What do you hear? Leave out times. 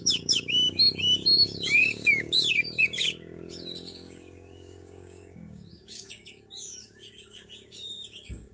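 Oriental magpie-robin (kacer poci) singing in four loud bouts of fast, varied high notes, with a few scattered notes in the pauses between them.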